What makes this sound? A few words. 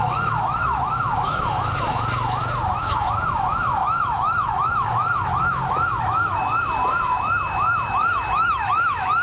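siren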